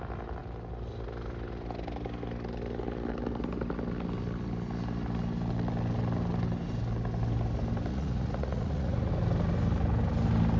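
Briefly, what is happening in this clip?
Los Angeles County Fire Department turbine helicopter coming in to land.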